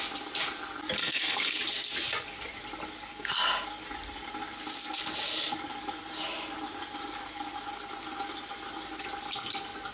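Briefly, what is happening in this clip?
Water tap running steadily into a sink, with a few brief louder splashes of water.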